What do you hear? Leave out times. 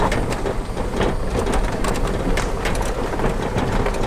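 Electric golf cart driving over a gravel road: a steady rumble of tyres on gravel with many short rattles and clicks from the cart.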